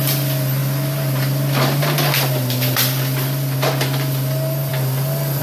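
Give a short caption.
Hitachi Zaxis 200 excavator's diesel engine running steadily under load, its pitch shifting up and down a few times, with irregular sharp cracks and snaps of breaking branches and brush as it clears through the trees.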